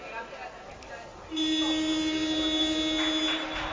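Sports-hall scoreboard buzzer sounding one steady, buzzy tone of about two seconds, starting about one and a half seconds in, as the team-timeout clock nears ten seconds to go.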